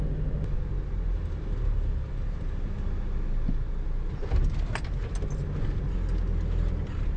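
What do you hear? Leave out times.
A Mercedes van's engine heard from inside the cab as it drives slowly over beach sand: a steady low drone.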